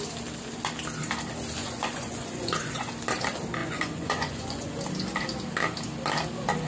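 Chopped garlic sizzling in hot oil in a wok, starting abruptly as it goes in, with the metal ladle clicking and scraping against the pan as the garlic is stirred.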